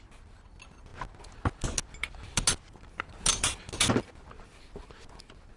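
Hammer tapping a brass punch held against a manual transmission case: several sharp metallic taps, mostly in quick pairs, between about one and a half and four seconds in.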